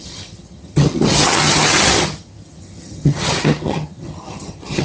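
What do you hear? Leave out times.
A large cardboard box being handled and opened.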